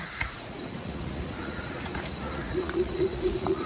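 Footsteps on a rocky forest trail, with faint knocks throughout. From about three seconds in, an animal gives a run of low, evenly repeated hoots on one pitch, which the hikers take for a monkey.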